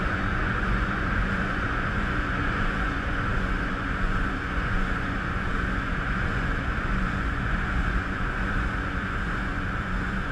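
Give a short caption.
Kawasaki jet ski engine running at a steady cruising speed, a constant drone with a steady hiss over it, easing slightly in level over the stretch.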